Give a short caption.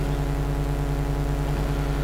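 Room tone: a steady low electrical hum with a faint, evenly pulsing low note and light background hiss.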